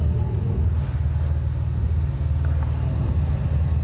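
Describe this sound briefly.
A steady, deep rumbling drone, with faint scattered ticks and rustles above it.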